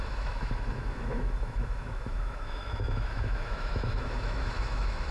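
Wind buffeting the camera's microphone in tandem paraglider flight: a steady low rumble with a light hiss above it and a few faint ticks.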